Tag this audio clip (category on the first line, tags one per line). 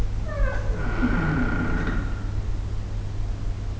Sound effects > Objects / House appliances
attic
lock
opening